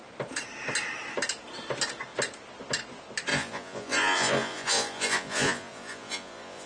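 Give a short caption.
Hands working electrical wires and a plastic wire nut at an under-cabinet LED strip light: irregular small clicks and scrapes.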